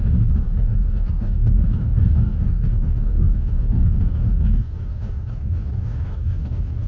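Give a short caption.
Kamoike–Tarumizu car ferry under way: a loud, steady low rumble of its engines and propellers churning the wake, heard from the stern deck.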